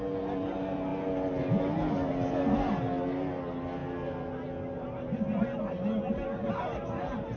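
Racing powerboat engines running flat out, a steady drone of several held tones that bend slightly in pitch, with people chattering close by.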